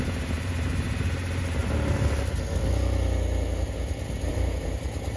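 Gasoline car engine running with a steady low rumble while it burns off diesel left in its fuel system after a misfuelling, sending out thick white exhaust smoke.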